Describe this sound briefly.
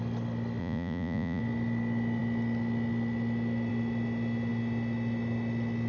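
1960s Westinghouse Mobilaire 7000 BTU window air conditioner running with a steady electric hum.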